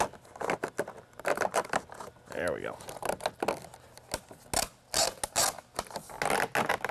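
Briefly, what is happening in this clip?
Vinyl siding being unsnapped with a siding removal tool: many irregular sharp clicks and snaps of the plastic panels, with scraping and rubbing between them.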